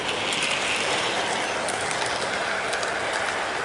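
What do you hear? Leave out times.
HO scale model train running on the track.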